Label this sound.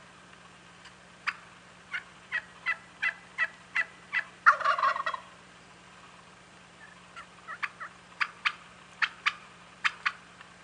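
turkey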